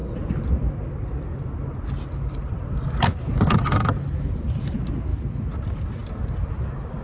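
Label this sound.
pliers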